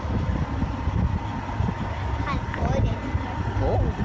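A semi truck's diesel engine idling with a steady low rumble and a faint steady whine above it. Brief distant voices come in about two and a half seconds in.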